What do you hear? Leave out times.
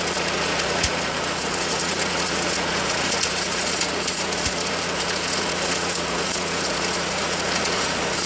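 Stick welding arc crackling and sizzling steadily over a steady low hum.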